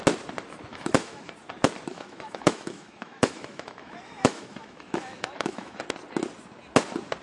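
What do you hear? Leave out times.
Aerial fireworks going off overhead.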